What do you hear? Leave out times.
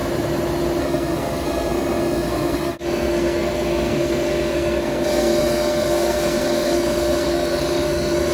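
Hankook PROTEC-9NC CNC lathe running steadily while turning a forged steel shaft, a constant machine hum with several steady tones over a noise bed.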